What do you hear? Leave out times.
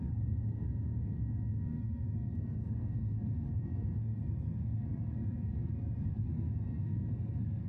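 CFM56-7B turbofan of a Boeing 737 at takeoff thrust, heard from the cabin over the wing.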